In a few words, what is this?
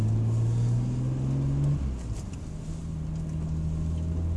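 car engine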